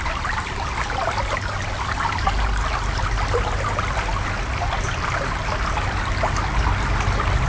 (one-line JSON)
{"title": "Odenthal, Liesenberger Mühle - little creek", "date": "2010-08-11 18:35:00", "latitude": "51.04", "longitude": "7.18", "altitude": "153", "timezone": "Europe/Berlin"}